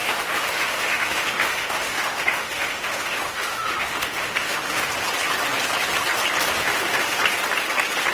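Audience applauding, a dense steady clatter of many hands clapping that begins to taper off near the end.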